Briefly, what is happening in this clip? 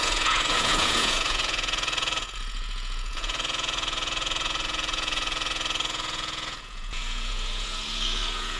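Go-kart engines heard from a camera mounted on the kart, running at changing speeds.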